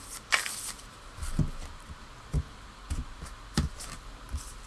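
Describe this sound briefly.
A deck of oracle cards shuffled by hand: irregular soft snaps and clicks of the cards sliding and riffling against each other.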